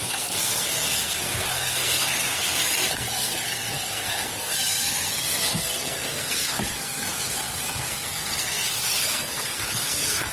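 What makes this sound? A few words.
vacuum cleaner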